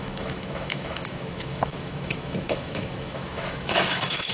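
Small metallic clicks as a snap ring is fitted into a stainless steel pump housing with snap ring pliers, a few scattered ticks at first, then a louder, denser clatter of metal tool and parts being handled near the end.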